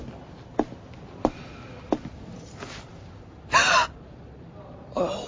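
Five sharp taps evenly spaced about two-thirds of a second apart, then a short startled gasp about three seconds in and another sharp intake of breath near the end.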